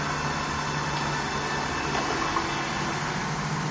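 Steady hiss with a low, even hum underneath: background noise of the recording in a gap between spoken sentences.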